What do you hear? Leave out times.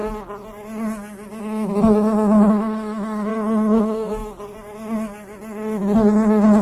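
A bee buzzing in flight.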